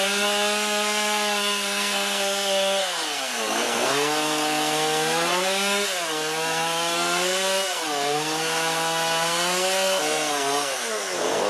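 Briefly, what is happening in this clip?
Stihl chainsaw running as it carves into wood.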